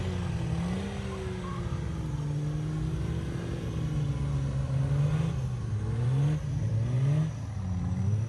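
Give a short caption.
Off-road buggy engine revved hard again and again as the buggy claws its way up a steep, muddy hill climb.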